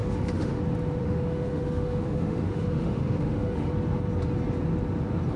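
Airbus A320 cabin noise on approach to landing, heard from a window seat: a steady low rumble of engines and airflow with a steady hum-like tone running through it.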